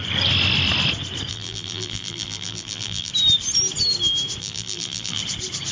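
Rural outdoor ambience: insects trilling steadily in a fast pulse, with a few short bird chirps about three and a half seconds in. Near the start, a brief rustle of canvas bag fabric being handled.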